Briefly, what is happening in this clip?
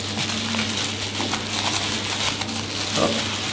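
Bubble-wrap packaging crinkling and crackling as it is handled and unwrapped, an irregular run of small crackles.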